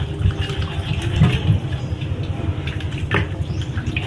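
Water in a kitchen sink as hands wash meat, with two light knocks, one early and one a little after the middle.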